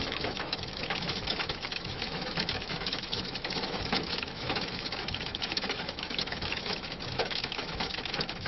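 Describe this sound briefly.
Hail and rain pelting a car's roof and windscreen, heard from inside the car: a dense, steady clatter of countless small hits.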